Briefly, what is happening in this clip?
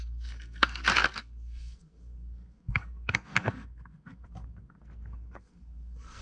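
Irregular handling noises of tools.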